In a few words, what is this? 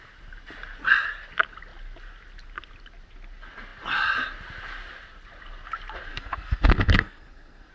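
water splashing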